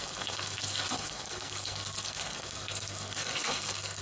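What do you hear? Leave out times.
Oil sizzling in a stainless steel pot as zucchini fritters fry.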